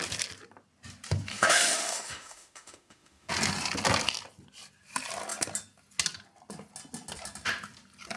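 Dry dog kibble rattling as a plastic scoop digs into a bin of it and pours it into a stainless steel bowl, in several loud bursts. Then a dog eating from the metal bowl: kibble crunching and clinking against the steel in many short clicks.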